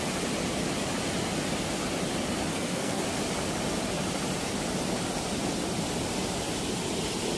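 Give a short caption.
Water rushing steadily out through the open sluice gates of a river weir, a continuous even rush of falling water.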